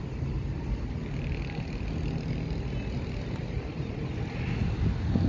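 Steady outdoor rumble with no voices, swelling louder briefly near the end.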